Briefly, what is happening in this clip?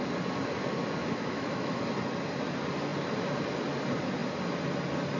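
A car driving at a steady speed, heard from inside the cabin: a steady rumble of tyres and engine.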